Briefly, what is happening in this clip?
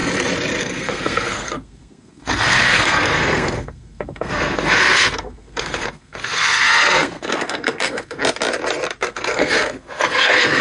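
Toy packaging being handled and opened by hand. First come a few sharp clicks over a low hum.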